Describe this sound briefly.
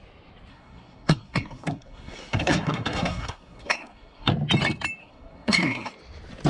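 Empty glass wine and beer bottles clinking and knocking against each other as they are lifted out of a bin and sorted by hand, with many sharp clinks and stretches of rustling between them.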